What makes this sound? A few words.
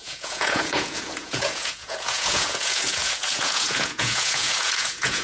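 plastic film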